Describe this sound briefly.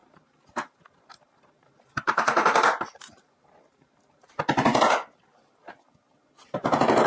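Claw hammer tapping half-inch brads into the pre-drilled hardboard backing of a mirror frame.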